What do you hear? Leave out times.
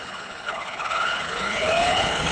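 Traxxas E-Maxx electric RC monster truck accelerating.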